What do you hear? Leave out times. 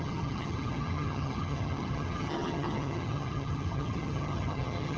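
Diesel engines of Komatsu hydraulic excavators running steadily at work, a constant low hum.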